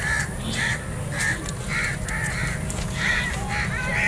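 A crow cawing over and over, about two caws a second, with a steady low rumble underneath.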